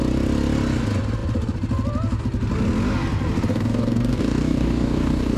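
ATV engine running under way, loud and continuous, with small rises and falls in engine speed.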